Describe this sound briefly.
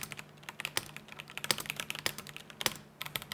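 Typing test on a stock Yunzii Keynovo IF98 gasket-mounted mechanical keyboard: rapid clacking keystrokes in bursts with short pauses between them.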